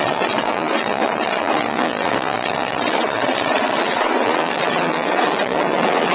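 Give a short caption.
Fire department rescue helicopter hovering low and close, its rotor and turbine engines making a loud, steady noise.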